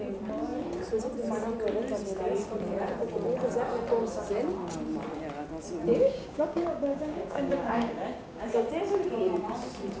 Leuven, Belgique - Old passers in the street
Old persons walking in a cobblestones street, distant sound of a quiet park.
Leuven, Belgium